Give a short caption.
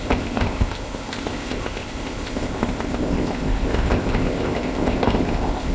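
Mountain bike rolling down a dirt single-track trail: steady tyre rumble over the ground, with the bike rattling and clicking over rough spots.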